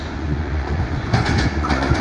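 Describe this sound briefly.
Pakistan Railways passenger coaches of a departing express rolling past at low speed, wheels running on the rails.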